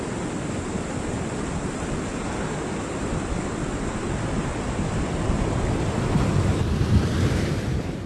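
Sea surf washing steadily onto the shore, with wind on the microphone; it fades out near the end.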